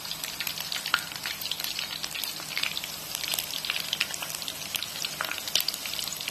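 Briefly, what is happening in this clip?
Batter-coated prawns deep-frying in hot oil: a steady crackle and fizz of many small pops.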